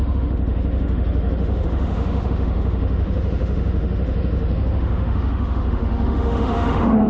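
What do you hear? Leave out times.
Aprilia Tuareg 660's parallel-twin engine running steadily under way, geared with a 16-tooth front and 41-tooth rear sprocket.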